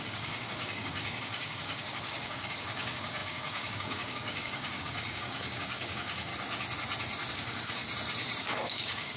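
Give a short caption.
MTH O-gauge Shay model locomotive's onboard sound system playing steam hiss and fast chuffing, slowly getting louder as the train draws closer.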